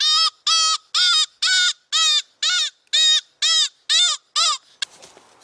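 Hand-blown fox whistle (predator call) sounded in an even series of short, loud squeals, about two a second, a distress-cry imitation meant to lure foxes in. The calling stops about four and a half seconds in.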